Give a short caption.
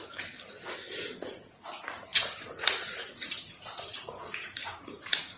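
Close-up chewing and lip-smacking of people eating chicken and rice with their hands: a steady stream of short, irregular wet clicks and smacks.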